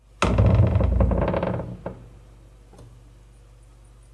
Heavy Door Squeaking
creak, door, heavy, hinge, open, squeak, squeaky, wood, wooden